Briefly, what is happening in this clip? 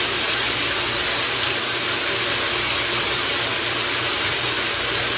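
Chicken pieces and sliced onions sizzling in oil in a wok: a steady, even hiss with a faint low hum underneath.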